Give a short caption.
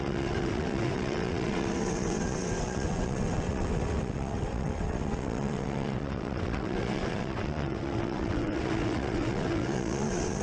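Dirt Late Model race car's GM 604 crate V8 engine, heard from inside the cockpit while racing.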